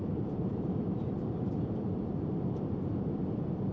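Steady cabin noise of a Boeing 787-9 airliner in flight: an even, low rush of engine and airflow noise.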